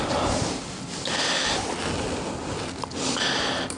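Gloved hands rustling among a motorcycle's wiring and plastic fuse box, with a few small clicks and short hissing rustles.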